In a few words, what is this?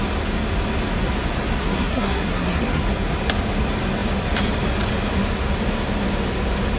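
background noise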